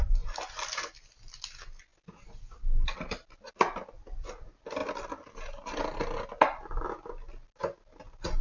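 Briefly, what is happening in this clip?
A cardboard trading-card box being opened by hand: faint scattered rustles, scrapes and small tears as the lid and display flap are pulled open, with a few sharper clicks.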